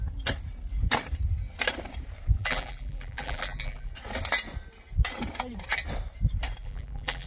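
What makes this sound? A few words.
hand tool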